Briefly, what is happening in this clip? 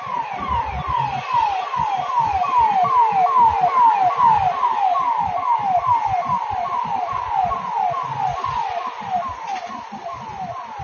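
Emergency vehicle siren passing along the street below.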